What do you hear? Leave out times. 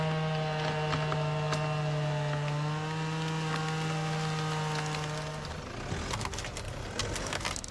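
An engine run hard.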